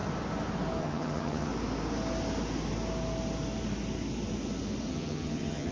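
Two inflatable blowers running steadily, inflating a water slide: a constant rush of air with a steady whine.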